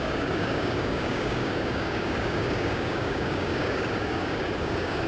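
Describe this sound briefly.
Victoria Falls pouring into its gorge: a loud, steady rush of falling water that does not change.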